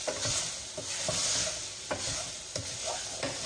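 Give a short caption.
Chicken pieces sizzling in a metal pot while a wooden spoon stirs them, with scraping and knocks of the spoon against the pot as the meat's own cooking liquid is cooked off.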